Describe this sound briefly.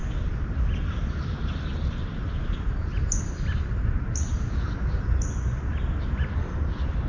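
Wild birds calling.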